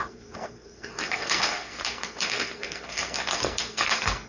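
Plastic food packaging crinkling and rustling in irregular bursts as pepperoni slices are pulled from it, with a soft thump near the end.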